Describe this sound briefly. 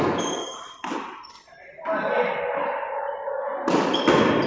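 Frontón a mano rally: a hand-struck ball repeatedly smacking off the front wall and floor and off players' palms, a quick run of sharp knocks echoing in a large hall.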